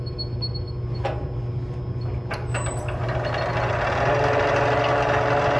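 Wood lathe running with a steady low hum. Two sharp knocks as the tool rest is adjusted and the gouge is picked up, then a hiss that builds from about halfway in as the bowl gouge comes to the spinning wooden bowl blank.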